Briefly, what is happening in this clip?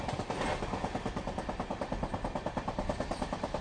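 Indian Railways passenger train running at speed, heard from the open door of a moving coach: a continuous rumble with a fast, steady rattle of wheels on the track.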